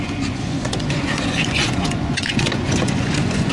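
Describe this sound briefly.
Clicks and rattles of plastic door trim and wiring connectors as a Toyota RAV4's power-window switch panel is handled and pressed back into the door.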